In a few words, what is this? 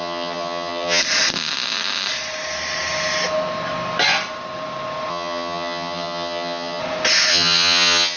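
welder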